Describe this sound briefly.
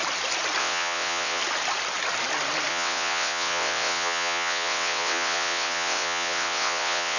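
Water flowing steadily along a narrow, shallow ditch, a continuous rushing babble.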